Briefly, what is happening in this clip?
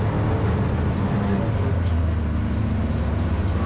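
Race car's engine heard from inside the stripped cabin, running at low, steady revs through most of it.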